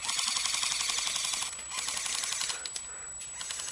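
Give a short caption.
Airsoft guns firing rapid full-auto bursts, one stretch after another: a fast rattle of clicks with short breaks between bursts.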